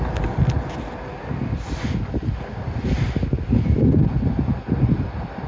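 Low, uneven rumble of wind on the microphone, with a faint steady hum.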